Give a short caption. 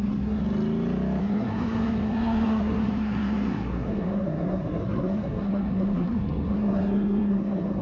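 ATV engine running under the rider.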